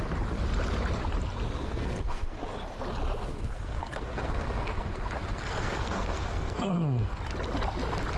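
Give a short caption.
Wind buffeting the microphone over sea surf: a steady, loud rush with a deep rumble.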